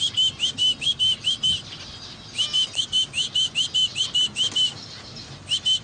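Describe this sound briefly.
Zebra finches calling.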